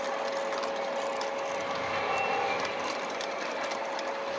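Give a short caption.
Lionel O-gauge Rock Island GP7 model diesel and its freight cars running past on metal three-rail track: a steady hum with the rumble of wheels on the rails.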